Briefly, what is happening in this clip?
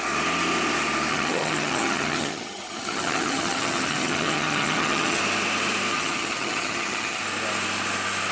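Diesel engines of loaded cargo trucks running at low speed as they crawl past over a rough road.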